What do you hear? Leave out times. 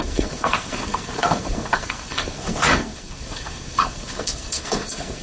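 A setter tearing apart a paper box with its mouth and paws: irregular rips, crackles and crumpling of paper and cardboard.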